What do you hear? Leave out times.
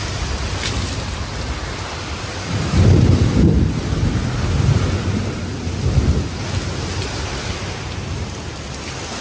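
Heavy rain pouring down in a thunderstorm.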